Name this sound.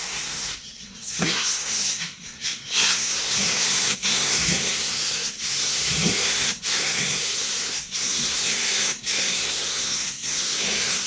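spray can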